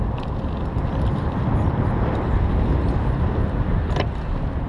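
Wind rushing over a bicycle-mounted GoPro's microphone while riding, a steady low rumble with the tyres rolling on pavement underneath, and a brief click about four seconds in.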